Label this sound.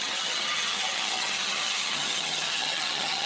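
steam train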